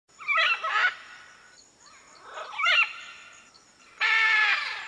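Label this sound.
macaw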